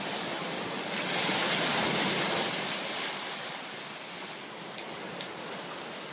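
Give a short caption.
Small waves breaking and washing up a sandy beach.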